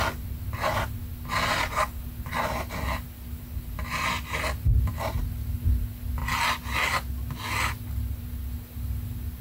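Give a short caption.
Ink pen nib scratching across watercolour-painted journal paper in a dozen or so short, quick strokes, drawing sketchy lines.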